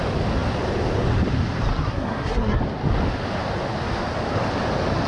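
Surf surging and foaming over shoreline boulders, with wind buffeting the microphone.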